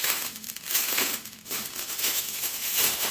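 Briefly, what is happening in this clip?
Thin plastic bags of diamond painting drills crinkling and rustling as they are handled, in repeated bursts.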